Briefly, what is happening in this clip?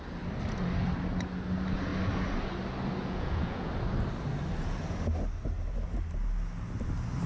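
A carbureted inline-four Suzuki Bandit 600 motorcycle engine runs while riding.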